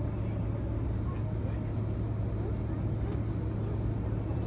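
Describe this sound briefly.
Steady cabin noise of an Airbus A330-200 heard from a window seat beside the engine: its Pratt & Whitney PW4168A turbofans running at idle with a constant low hum, and the airflow hissing underneath.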